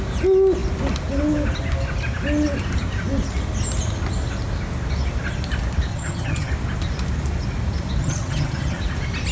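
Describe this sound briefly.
Great horned owls hooting.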